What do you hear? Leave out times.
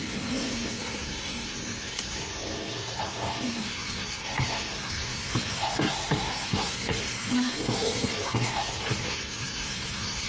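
Chicken and sliced onions sizzling in soy sauce in a nonstick wok, stirred with a wooden spatula that knocks and scrapes against the pan again and again.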